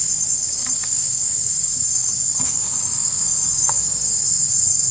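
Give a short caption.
Insect chorus: a steady, high-pitched drone that does not let up.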